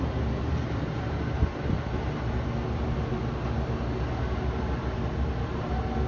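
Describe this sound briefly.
Steady low mechanical hum and rumble heard from inside a ferris wheel gondola, with several even tones held throughout.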